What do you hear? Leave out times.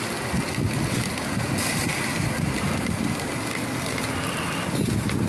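Quail sizzling on a barbecue grill: a steady hiss with scattered crackles and pops of spitting fat.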